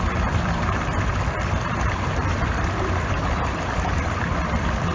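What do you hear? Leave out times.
A pond fountain's water jet, spouting from a stone squirrel statue, splashing steadily onto the water surface, with a steady low hum underneath.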